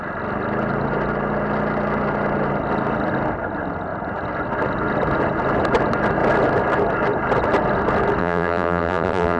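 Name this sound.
buggy engine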